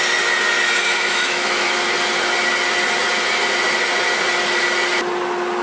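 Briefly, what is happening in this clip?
Delta 14-inch band saw running while a board is ripped along the fence: a steady mechanical noise with a constant hum.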